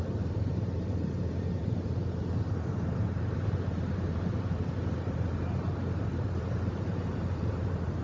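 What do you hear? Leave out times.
Seaplane's propeller engine running steadily in flight, a constant low drone heard from inside the cabin.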